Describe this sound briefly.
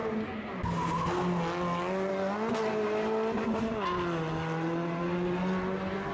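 Rally car engines revving hard.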